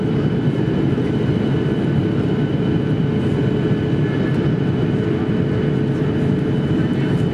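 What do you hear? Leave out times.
Steady cabin noise of a Boeing 737-800 on descent: the drone of its CFM56-7B turbofan engines and rushing airflow, heard inside the cabin over the wing. A steady low hum runs under it, with a faint high whine on top.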